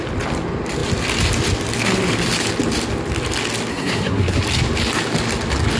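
Plastic poly courier mailer crinkling and rustling as hands pull and tear it open, with irregular crackles.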